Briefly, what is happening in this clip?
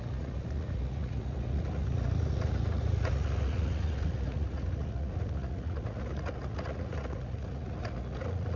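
A motorcycle on the move, its engine and the rush of riding making a steady low rumble.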